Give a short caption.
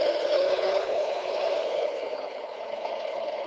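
Radio-controlled model Volvo L250G wheel loader working its bucket: a steady motor and hydraulic whine whose pitch creeps up slowly.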